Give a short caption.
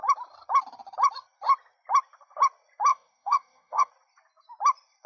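Female white-breasted waterhen calling.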